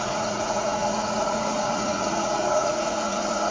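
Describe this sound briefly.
Dental treatment-room equipment running with a steady motor hum made of several held tones.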